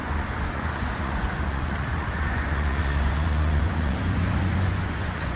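Low rumble of road traffic, with one vehicle's engine swelling louder about halfway through and easing off near the end.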